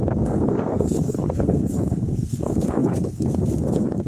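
Wind buffeting the microphone in a steady low rumble, with scattered light knocks.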